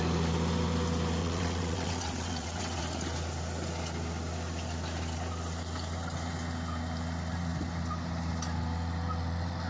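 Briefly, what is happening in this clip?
Lamborghini R7.210 tractor's diesel engine running steadily under load while pulling a rotary hay rake.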